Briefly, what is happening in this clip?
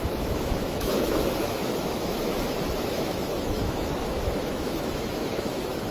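Fast-flowing floodwater rushing and churning through white-water rapids, a steady noise of turbulent water.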